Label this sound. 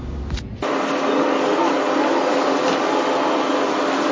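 machine hum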